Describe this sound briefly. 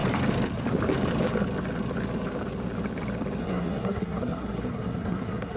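Single-stage snowblower's small gas engine running steadily.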